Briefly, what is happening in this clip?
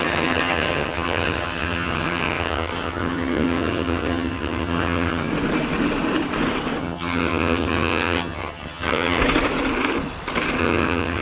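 Hardtail mountain bike's tyres rolling fast over a hard-packed dirt and gravel trail, with the bike rattling over the bumps and wind buffeting the camera's microphone in a steady roar.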